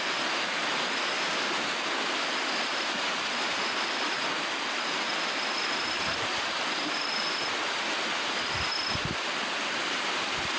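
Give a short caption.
A rain-swollen, muddy stream in flood.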